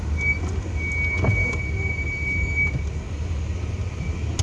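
Car engine idling, a steady low rumble heard from inside the cabin, with a thin high steady tone that comes and goes and a couple of light clicks.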